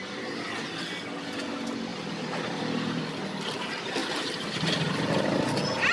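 Steady background engine noise from vehicles running nearby, with a brief tone that rises and then falls just before the end.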